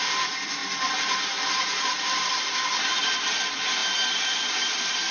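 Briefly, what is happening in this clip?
Record Power BS350S 14-inch, 1.5 hp bandsaw ripping a birch log about 10 cm thick: dense cutting noise over a steady whine.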